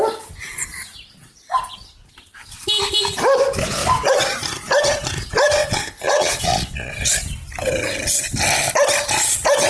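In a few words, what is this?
dog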